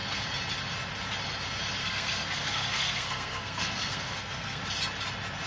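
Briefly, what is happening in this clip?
LS XR3140 compact tractor's diesel engine running steadily under PTO load, driving a County Line post hole auger as it bores into the soil.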